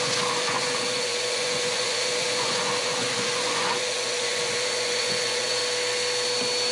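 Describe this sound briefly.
Vacuum motor running with a steady whine.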